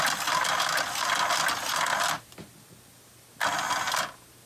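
Battery-powered Pounce cat toy running on its third speed setting: the motor and the plastic mouse wand whir and clatter around the track. It stops about two and a half seconds in, then gives one short half-second burst at about three and a half seconds.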